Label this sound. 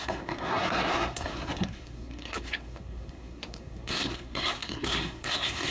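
milk pouring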